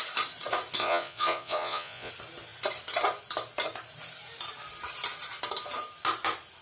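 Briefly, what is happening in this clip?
Spice mixture sizzling in hot oil in a metal pot.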